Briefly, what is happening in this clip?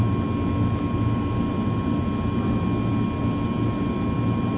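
Steady hum and whine of an electric train's equipment, with constant high tones over a low drone.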